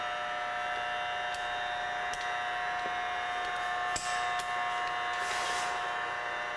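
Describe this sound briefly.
Steady electrical hum made of several unchanging whining tones, with scattered faint clicks and a brief louder rustle late on.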